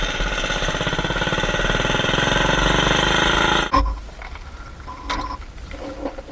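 Predator 212 minibike engine running under way, its pitch rising a little near the end as it revs up. About three and a half seconds in it cuts off suddenly, leaving a much quieter stretch with a few faint clicks.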